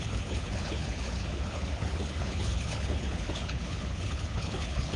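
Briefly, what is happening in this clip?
Train running on rails: steady, deep running noise with wheel clatter over the rail joints.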